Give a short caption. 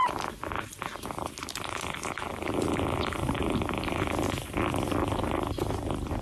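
Mother cat purring faintly and steadily while her kittens nurse.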